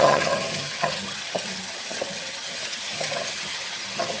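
Diced butternut squash tipped into a hot pan of onions and garlic frying in olive oil: a burst of noise as the cubes land, then steady sizzling while a spatula stirs them, knocking against the pan a few times.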